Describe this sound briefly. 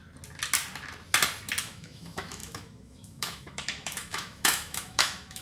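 Irregular sharp clicks and crackles of stiff clear plastic clamshell food containers being handled and pressed with a small hand tool.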